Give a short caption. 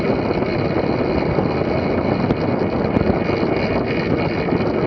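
Track bike tyres rolling on the wooden boards of an indoor velodrome, heard from a bike-mounted camera as a steady rumble and rush.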